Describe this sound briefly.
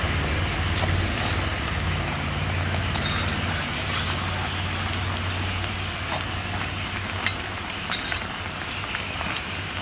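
Lentil vadas deep-frying in hot oil in an iron kadai: a steady sizzle and crackle, with a few light clicks as a metal slotted spoon turns them.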